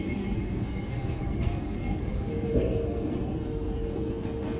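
Cabin noise inside an SMRT C751B metro train: the steady rumble of the running train, with a high steady whine that gives way, about two and a half seconds in, to a lower steady hum.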